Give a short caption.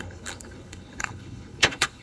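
Ratchet wrench clicking and metal tools knocking as the 10 mm nut on a car battery terminal clamp is undone.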